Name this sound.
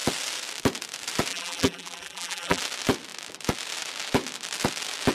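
fireworks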